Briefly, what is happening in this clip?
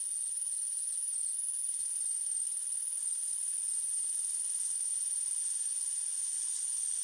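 Lathe running while a 14 mm twist drill in the tailstock bores into a spinning cast aluminium blank, a steady mechanical whine.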